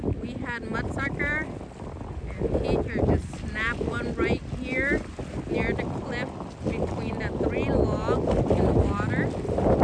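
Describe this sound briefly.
Wind buffeting the microphone, a heavy, uneven low rumble, with people talking over it on and off.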